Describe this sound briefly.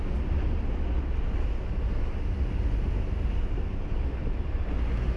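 Truck running down a dirt road, heard from the cab: a steady low rumble of engine and road noise as it gathers speed on a descent.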